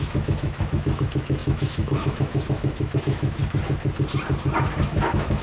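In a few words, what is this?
dog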